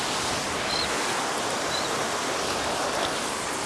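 Surf washing over shallow sand: a steady rush of small breaking waves and foam.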